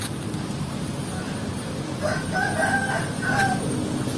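A rooster crows once, about two seconds in, for roughly a second and a half, over a steady low rumble.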